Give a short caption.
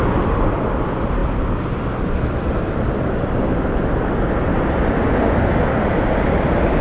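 Motorcycle being ridden: a steady mix of engine and wind noise on the microphone, strongest low down and without a clear pitch.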